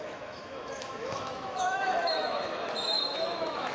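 Players' shouts on a five-a-side football pitch, then a referee's whistle blown in one long, steady blast from just past two seconds in, signalling the goal.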